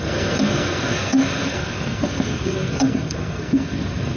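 Sharp plastic clicks and knocks, four louder ones spread irregularly over a few seconds, as a car wiring harness in corrugated plastic conduit is handled and pushed into place.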